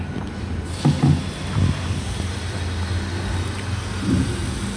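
Rava dosa batter sizzling with a steady hiss as it is ladled onto a hot non-stick tawa. The hiss starts about half a second in, with a few soft knocks.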